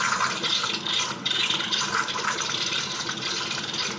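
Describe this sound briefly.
Cookworks espresso machine's steam wand frothing milk in a mug.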